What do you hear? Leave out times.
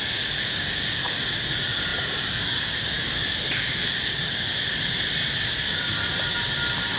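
Steady chorus of insects, a continuous high-pitched buzzing drone that does not change, with a few faint short chirps over it.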